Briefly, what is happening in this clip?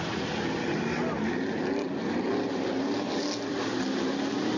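A pack of Stadium Super Trucks racing past, their V8 engines revving, the pitch rising and falling.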